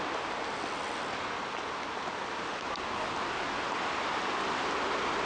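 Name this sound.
street traffic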